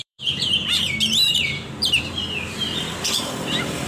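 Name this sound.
magpie-robin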